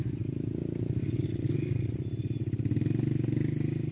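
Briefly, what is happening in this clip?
Motorcycle engine running under load as a two-up trail bike climbs a muddy track.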